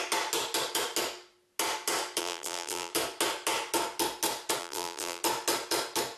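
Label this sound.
mallet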